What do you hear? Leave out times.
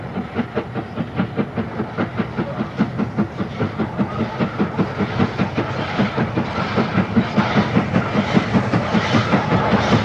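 LMS Black Five 4-6-0 steam locomotive working a train.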